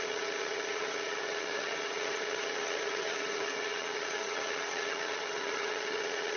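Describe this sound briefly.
Belt grinder running a leather stropping belt charged with buffing compound, a steady whine.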